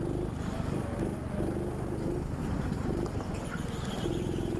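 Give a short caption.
Go-kart engine heard from the driver's seat.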